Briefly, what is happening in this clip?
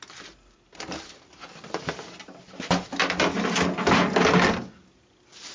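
Unboxing handling noise from paper and cardboard packaging: a run of knocks and rustles.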